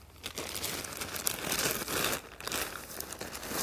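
Clear plastic bag crinkling as it is handled, rising and falling irregularly for a few seconds.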